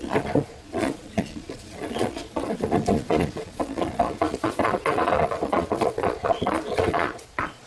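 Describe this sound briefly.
Metal parts of an old file holder clinking, knocking and scraping as they are taken apart by hand: scattered sharp clicks.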